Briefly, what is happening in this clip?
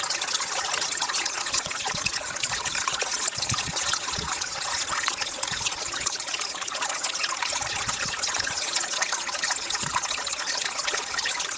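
Shallow rain-fed stream trickling and splashing over rocks and gravel.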